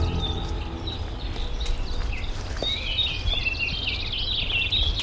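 Forest birdsong: many small birds twittering in short quick chirps, busiest from about two and a half seconds in, over a faint low rumble.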